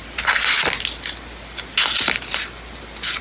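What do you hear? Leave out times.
Close-miked paper and sticker handling for diary decorating: stickers peeled from their backing, sheets rustling, and light taps on paper.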